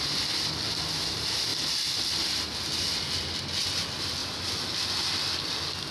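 Metallized plastic wrappers rustling and crinkling in irregular bursts as they are crumpled and packed by hand into a woven sack to form a building block.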